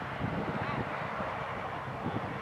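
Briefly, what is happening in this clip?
Indistinct background voices over a steady outdoor hiss, with no clear distinct sounds standing out.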